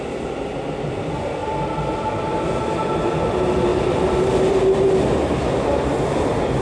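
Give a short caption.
Saitama Railway 2000 series electric train starting to pull away under its Mitsubishi two-level IGBT VVVF inverter (MAP-194-15V90).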